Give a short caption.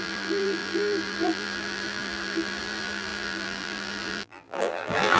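Creality 3D printer printing: its stepper motors give short pitched tones that start, stop and change pitch with each move, over the steady hum of its cooling fans.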